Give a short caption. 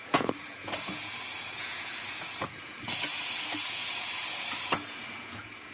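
Tire changing machine being worked: a series of sharp metal clanks and knocks.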